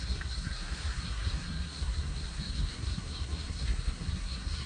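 An insect chirping in a steady high-pitched pulsed trill, about five pulses a second, over a low background rumble.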